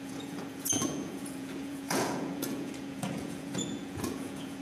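Badminton rackets striking the shuttlecock during a doubles rally: a string of sharp hits, the loudest about a second in with a short ringing ping and another about two seconds in, with softer hits after. A steady low hum runs underneath.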